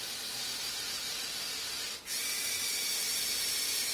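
LEGO Technic 8043 excavator's Power Functions electric motor and gearing whirring steadily as it drives the second boom section. It stops for a moment about halfway, then runs on a little louder.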